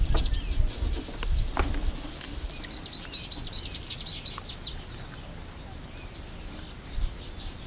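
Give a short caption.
Birds chirping and twittering continuously in many short high notes, with scattered sharp clicks and a few brief low rumbles.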